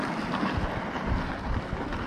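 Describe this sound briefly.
Plastic ice-fishing sled loaded with gear dragged over lake ice on a rope: a steady scraping hiss.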